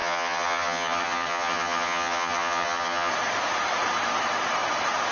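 Band saw running steadily, its blade cutting a slot into a small piece of forged steel bar stock to split out the wings.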